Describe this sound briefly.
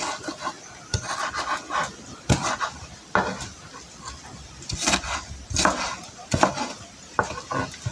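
Knife chopping onions.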